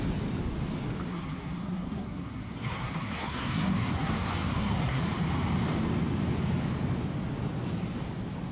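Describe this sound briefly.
Strong wind on the microphone over choppy water breaking and washing, rising and falling in gusts.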